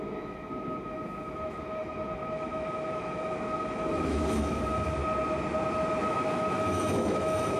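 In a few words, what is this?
train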